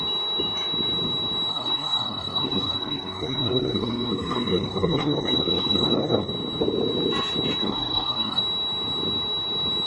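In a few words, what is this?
chain harrow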